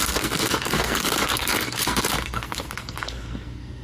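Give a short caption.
Clear plastic bag crinkling and rustling as it is handled and opened.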